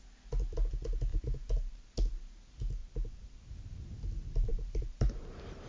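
Computer keyboard being typed on: quick, irregular runs of soft key clicks, with a few sharper keystrokes in the middle.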